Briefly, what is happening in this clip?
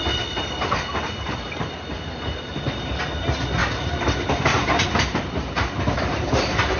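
Articulated low-floor tram running past close by on street track.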